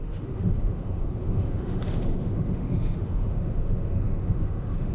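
Steady low rumble of road and wind noise from a car driving at speed, heard from inside the cabin.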